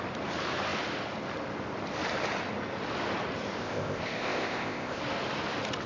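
Small waves lapping at the water's edge, a wash of water swelling and fading about once every second or so, over a faint steady hum.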